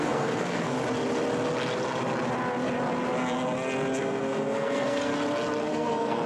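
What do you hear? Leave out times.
A large pack of GT and touring race cars running together through a corner, many engines overlapping in a loud, steady din. Several engine notes rise slowly in pitch as cars accelerate.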